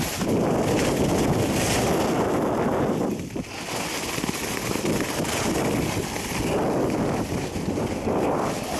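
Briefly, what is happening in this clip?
Loud, steady wind noise blowing over an action camera's microphone during a fast ski descent, mixed with the hiss and scrape of skis on hard-packed snow, easing briefly a few times.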